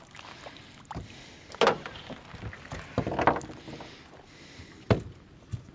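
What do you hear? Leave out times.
Wind and water splashing as a snagged jig trailing weed and bottom junk is pulled up out of the water.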